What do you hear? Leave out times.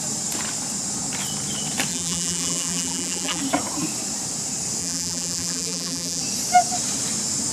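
Steady high-pitched insect chorus, with a few sharp clicks scattered through it.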